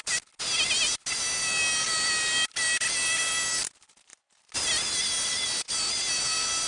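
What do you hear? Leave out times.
Jigsaw cutting through an MDF sheet, running with a steady whine. It stops briefly several times.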